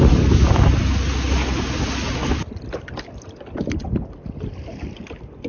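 Small aluminium boat (tinny) under way, with heavy wind buffeting the microphone over the low rumble of the boat and rushing water. About two and a half seconds in this cuts off abruptly to a much quieter underwater sound with faint scattered clicks.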